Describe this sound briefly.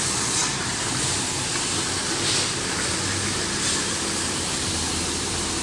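Heavy diesel trucks on a wet mountain road: a three-axle dump truck's engine and tyres on the wet asphalt.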